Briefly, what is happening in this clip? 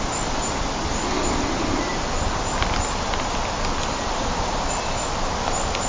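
Steady outdoor background rush with faint, very high-pitched bird chirps repeating through it.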